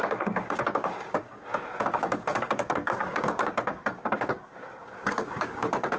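Several bursts of rapid paintball marker fire, each a quick run of sharp pops at about a dozen shots a second, with short pauses between bursts.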